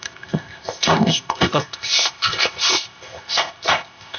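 Irregular soft taps, scrapes and rustles of a cardboard phone box being handled and turned over in the hands.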